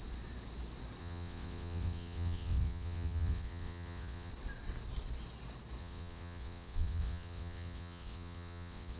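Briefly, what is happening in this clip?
A steady, high-pitched, slightly pulsing insect chorus of crickets shrilling.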